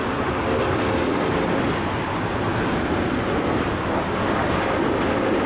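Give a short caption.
Jet engine noise from an arriving Boeing 777-300ER.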